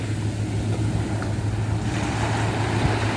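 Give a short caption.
Small ocean waves breaking and washing up a sandy beach.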